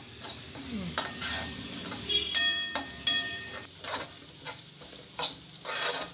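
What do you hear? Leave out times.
A spoon stirring and scraping semolina roasting in ghee in a steel kadai, with a light sizzle under repeated scraping strokes.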